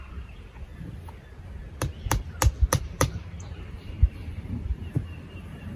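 Five sharp clicks in quick succession, about four a second, followed a second later by a single low knock.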